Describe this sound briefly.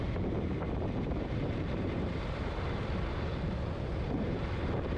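A vehicle driving along a road: steady engine and road noise with wind buffeting the microphone.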